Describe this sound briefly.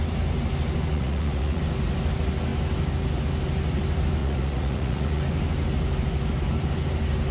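Helicopter in flight heard from inside the cabin: a loud, steady low drone of engine and rotors with a few steady tones above it.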